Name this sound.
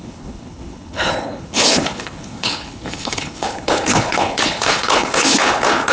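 clapping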